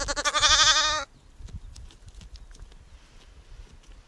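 A newborn lamb, a day or two old, bleats once, a loud wavering call lasting just over a second.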